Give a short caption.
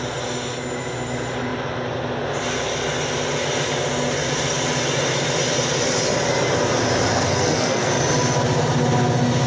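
Several diesel-electric locomotives hauling a freight train and working hard, their engines giving a steady deep drone that grows louder as the train approaches and passes.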